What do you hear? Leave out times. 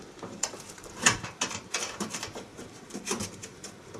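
Irregular clicks, rustles and light metallic clinks of hands handling air-conditioner copper refrigerant pipes at the wall pipe hole.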